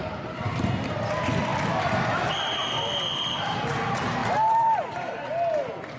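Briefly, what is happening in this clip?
Basketball game in a gym: a ball dribbled on the hardwood court amid echoing voices of spectators and players.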